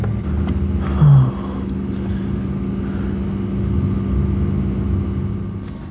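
A steady low hum with rumbling underneath, and one short low sound about a second in.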